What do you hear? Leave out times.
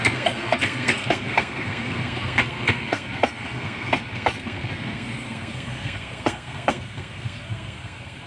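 A train of stainless-steel passenger coaches rolling past, a steady wheel-on-rail roar with clickety-clack as the wheels cross rail joints.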